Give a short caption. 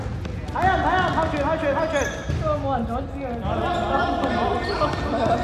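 Basketball being dribbled and bounced on a sports-hall floor during play, with players' shouts echoing in the large hall.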